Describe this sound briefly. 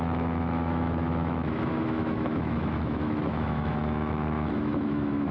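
Motorcycle engine running at a steady cruising speed.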